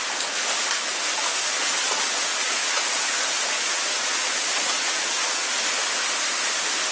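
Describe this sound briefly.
Steady rushing of water in a koi holding tank, with a few brief splashes from the koi crowding at the surface.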